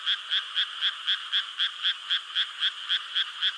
Ōmachi, Kishima District, Saga, Japan - Frogs
Frogs in the rice fields of Saga.
佐賀県, 日本, June 2018